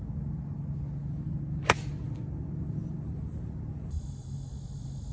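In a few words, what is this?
golf club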